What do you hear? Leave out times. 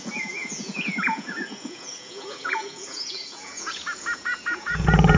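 Wildlife ambience of birds chirping in quick, downward-sweeping calls over a low rapid rattle.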